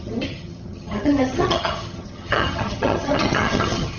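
Tableware clinking on a dining table during a meal: plates, bowls and utensils knocked and set down, with a few sharp clinks, the loudest about two and a half seconds in.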